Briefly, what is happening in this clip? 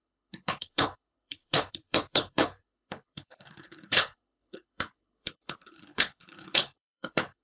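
Small neodymium magnetic balls clicking sharply as they snap onto one another, in quick runs of clicks broken by short silent gaps.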